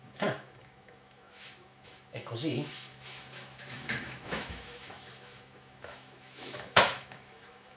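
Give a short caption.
A Lenovo ThinkPad L480 laptop being seated in its docking station and handled on a desk: a few sharp plastic clicks and knocks.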